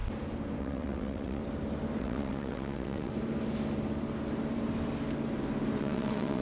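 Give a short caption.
Outboard motors of passing powerboats running at speed, a steady engine drone.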